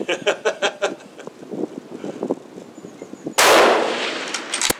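A 7mm PRC bolt-action rifle with a 24-inch barrel fires a single shot about three and a half seconds in, a loud crack that dies away over about a second. A sharp click follows a little over a second later.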